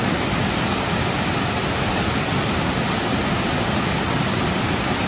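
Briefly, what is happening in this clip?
Waterfall: water pouring over rock ledges into a pool, a steady, even rush.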